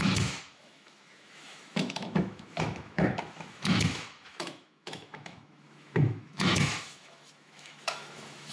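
Brad nailer firing brad nails into wooden trim: a series of sharp shots at uneven intervals, several in quick pairs.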